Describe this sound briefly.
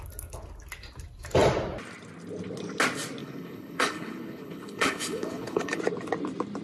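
Thick egg-and-milk custard mixture pouring and dripping from a plastic basin through a stainless steel mesh strainer into a pot. Four sharp knocks of utensils against the strainer or pot break in.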